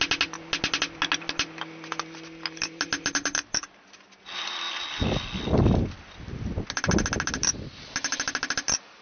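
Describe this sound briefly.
Hand hammer striking a hot steel seax blade on an anvil in quick runs of blows, with a short metallic ring under the first run.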